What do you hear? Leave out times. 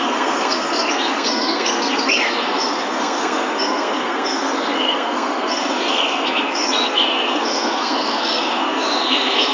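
Outdoor ambience: a steady background hiss with many birds chirping and twittering throughout.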